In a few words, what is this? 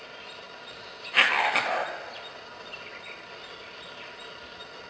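langur monkey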